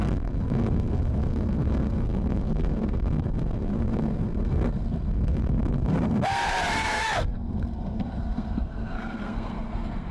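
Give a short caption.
Wind buffeting the microphone and skateboard wheels roaring on asphalt during a fast downhill run.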